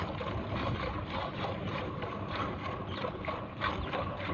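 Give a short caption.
Milk squirting by hand from a cow's teats into a metal bucket: a quick, steady run of squirts hitting the milk and the bucket.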